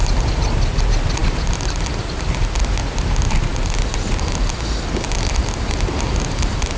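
Water lapping and dripping against a plastic kayak hull, with irregular small clicks and taps, over a steady low rumble of wind on the microphone.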